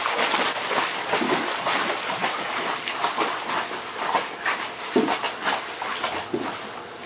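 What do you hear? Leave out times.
Golden retriever barking in short, separate barks at a swimming pool.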